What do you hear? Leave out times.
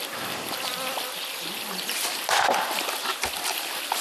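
An axe splitting firewood.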